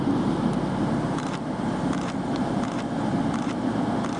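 Virgin Class 221 Super Voyager's underfloor Cummins diesel engines idling as the train stands at the platform: a steady low hum.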